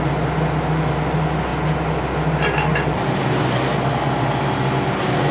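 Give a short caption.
Tracked piling rig's engine running steadily.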